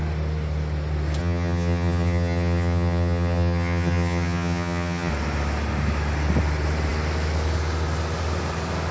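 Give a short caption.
Car driving at highway speed, heard from inside the cabin: a steady low engine drone under a broad rush of tyre and road noise.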